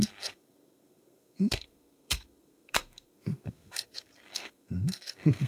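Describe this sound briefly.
Foley for a toy slot-car racing set: scattered plastic clicks and clacks as a car is set on the track and the hand controller is handled, with a few short murmurs from a man's voice between them.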